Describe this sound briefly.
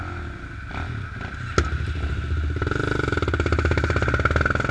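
Single-cylinder four-stroke sport ATV engines running at low trail speed.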